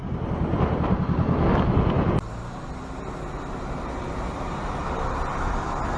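Motorcycle engine running with wind rush on the rider's camera, a dense pulsing rumble. About two seconds in it cuts off abruptly to a quieter, steady engine and road rumble inside a car.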